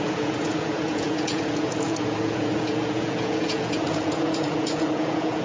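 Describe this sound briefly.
Small metal clicks and taps as washers and an acorn nut are fitted and spun by hand onto a garden cart wheel's threaded axle stud.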